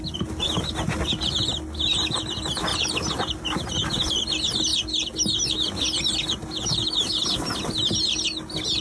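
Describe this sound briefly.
A brood of 19-day-old chicks peeping constantly, many short high chirps overlapping, while they peck at feed, with scattered light ticks from beaks on the feeder and bedding. A steady low hum runs underneath.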